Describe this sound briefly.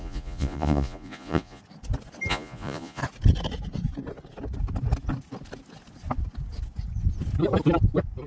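Stones, soil and a chunk of cement being dug out of a trench by hand: scattered knocks and scraping of rock and earth.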